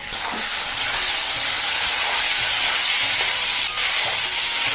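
Chopped tomato hitting hot mustard oil and frying onions in a metal kadai: a loud, steady sizzle that starts suddenly, with a metal spatula stirring through it.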